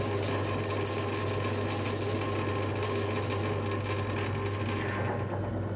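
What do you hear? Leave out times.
A few clicks and knocks of handling.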